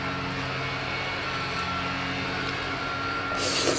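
A steady low hum with a faint high tone runs underneath throughout. About three and a half seconds in comes a short slurp as khanom jeen rice noodles are sucked into the mouth.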